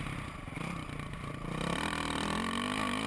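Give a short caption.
Dirt bike engine revving up and easing off again and again as the bike is ridden over a steep, rutted dirt track, heard from the rider's helmet.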